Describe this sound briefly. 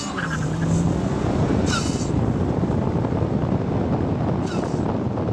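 Car engine accelerating hard from a rolling start.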